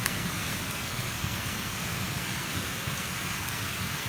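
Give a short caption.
Thunderstorm.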